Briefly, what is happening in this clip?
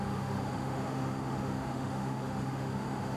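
Cabin noise of a Cessna 172B in flight: the Continental O-300 six-cylinder engine and propeller running steadily over a constant airflow hiss.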